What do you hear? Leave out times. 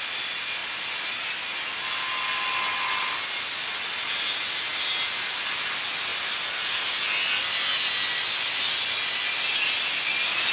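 Table saw running steadily as a block of timber is fed through the blade, cutting wood.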